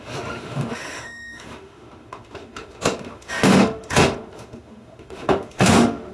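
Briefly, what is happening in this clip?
A blue plastic ceiling electrical box being worked into a hole in the drywall by hand: scattered clicks, knocks and scraping of plastic against the ceiling.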